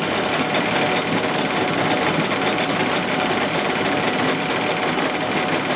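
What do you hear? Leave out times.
Suzuki DT-25 twin-cylinder two-stroke outboard motor running steadily.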